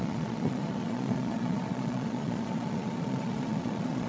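Fire engine's diesel engine running steadily at the scene, a constant drone with a steady hum in it.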